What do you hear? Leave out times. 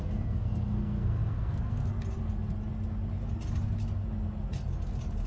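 Wright Gemini 2 double-decker bus heard from inside the passenger saloon while under way: a steady engine and road rumble with whines that fall in pitch as it slows.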